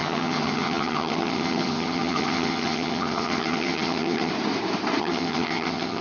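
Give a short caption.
SEPTA Silverliner IV electric multiple-unit train pulling away, its electrical hum and wheel noise fading steadily.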